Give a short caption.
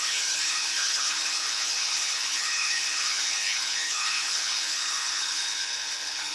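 Dremel rotary tool running at high speed with a steady whine, grinding out screw holes in a quadcopter's camera mount to widen them.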